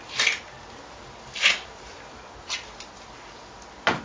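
A few short squeaky rubs, then a sharp knock about four seconds in: a press fixture and gloved hands working a cast pump impeller while its mechanical seal seat is pressed into the hub.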